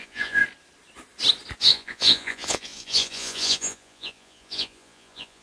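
A songbird singing a rapid, varied phrase of sharp, high notes for about four seconds, followed by a few single notes.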